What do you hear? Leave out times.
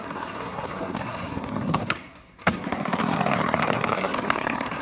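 Skateboard wheels rolling over rough paving stones, growing louder as the board comes closer.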